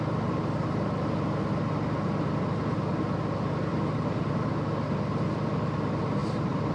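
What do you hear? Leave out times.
Truck engine idling steadily, heard from inside the cab.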